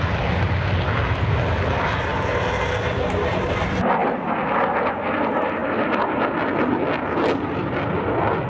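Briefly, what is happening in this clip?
Twin-engine MiG-29 fighter jet on afterburner, loud and continuous through a takeoff run and flypasts. Its pitch sweeps up and down as it passes.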